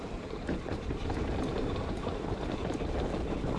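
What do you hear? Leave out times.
Mountain bike riding fast down a rough trail: the tyres roll over rough ground and the bike rattles with many small knocks, with wind rushing over the microphone.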